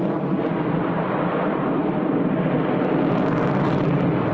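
Fighter jet's engines running at high power as it flies overhead: a loud, steady rushing noise.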